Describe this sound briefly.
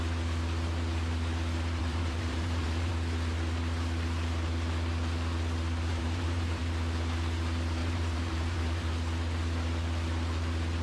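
Fishing boat's motor running at a steady cruising speed, a constant low drone with a steady hum above it, over the rush of water along the hull.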